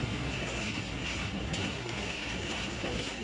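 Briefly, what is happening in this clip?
Passenger train running at speed on its rails, heard from an open carriage window: a steady rattle and rush of wheels on track.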